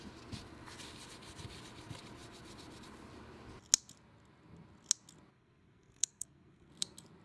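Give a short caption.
Terrarium cleanup: crisp clicks and snips as a blade trims plants.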